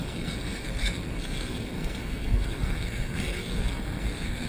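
Shallow river water splashing and running around elephants wading through it: a steady, low wash of water with an occasional soft splash.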